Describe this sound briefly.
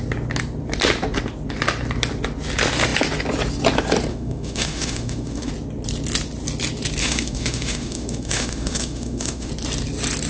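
Amazon shipping box and its packing being opened.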